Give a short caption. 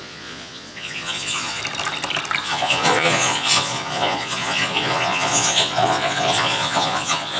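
Hot water from rendered honeycomb being strained through a cotton cloth, running and dripping into an enamel pot as the cloth bundle is squeezed.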